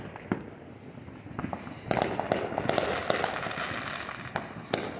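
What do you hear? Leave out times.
Many fireworks going off all around: dense crackling and popping of firecrackers and aerial shells.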